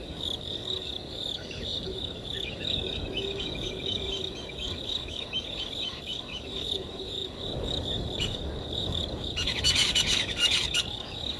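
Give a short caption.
A steady, high-pitched chorus of crickets and other insects in the evening bush.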